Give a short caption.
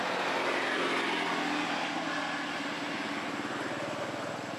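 Engine noise of something going past.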